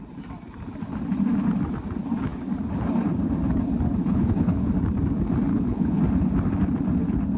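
Running noise of a passenger train coach at high speed, heard from inside by the window: a steady low rumble of wheels and bogies on the track with a fast flutter, getting louder about a second in.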